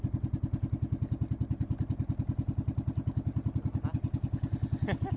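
Small fishing boat's engine running steadily, a fast even putter of about ten beats a second.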